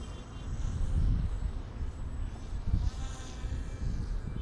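Radio-controlled model airplane's motor and propeller buzzing in flight, swelling and fading as it passes, over a gusting low rumble of wind on the microphone.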